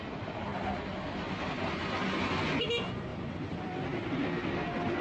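A vehicle horn gives two very short toots in quick succession about two and a half seconds in, over steady outdoor traffic noise.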